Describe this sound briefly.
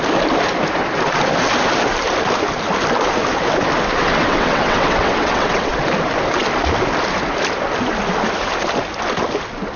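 Sea waves washing and surging over rocks in a sea cave, swelling and ebbing several times, with two short sharp clicks along the way.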